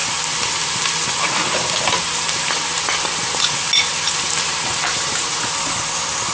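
Chopped onions and garlic sizzling gently in hot oil in a pot, with a few light clicks and one sharp clink about four seconds in.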